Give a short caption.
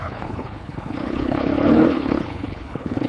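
Dirt bike engine running under riding load on a rough trail.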